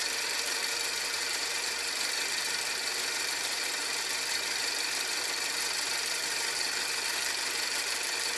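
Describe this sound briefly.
Soviet Luch-2 8mm film projector running steadily: its motor and film-advance mechanism make an even, unbroken mechanical whirr with a few steady tones in it.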